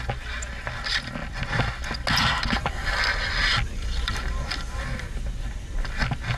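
Rustling and knocks of paragliding harness gear and a hand-held camera pole being moved, over a steady low wind rumble on the microphone. A loud scraping burst comes about two seconds in, with a few sharp clicks later.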